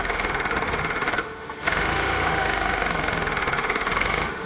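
Swaraj 744 XT tractor's three-cylinder diesel engine running steadily while hauling a trolley heaped with soil. Twice the sound drops abruptly for about half a second.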